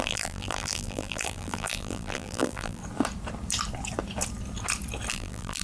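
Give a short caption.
Close-miked eating by hand: chewing and biting of chicken leg curry with rice, with many sharp, irregular wet mouth clicks and smacks, and fingers working through the curried rice on the plate.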